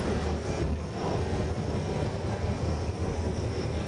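Steady low rumble of motorway traffic, cars and tyres on the road making a continuous noise.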